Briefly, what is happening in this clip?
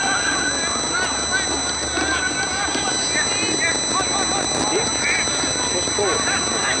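Several voices shouting and calling across an Australian rules football ground during play, short overlapping calls from players and onlookers.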